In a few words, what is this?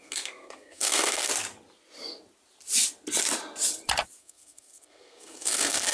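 plastic bag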